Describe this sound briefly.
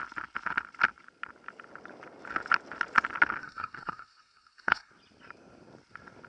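Mountain bike rattling and clattering over a rough dirt trail: tyres crunching on the dirt, with irregular knocks and ticks from the bike.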